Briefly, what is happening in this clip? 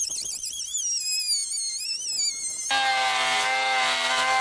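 Modern-brand electric trim router cutting a profile along a wooden board.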